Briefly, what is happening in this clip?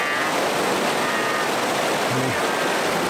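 Loud, steady rush of white water pouring over a stone river weir.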